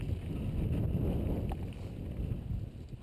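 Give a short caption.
Mountain bike riding down a dirt trail: wind buffeting the microphone and tyre rumble make a loud, uneven low roar, with a few sharp clicks.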